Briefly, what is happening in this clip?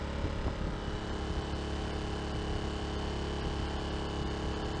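Dirty Hand Tools 800-watt inverter generator's small engine running steadily.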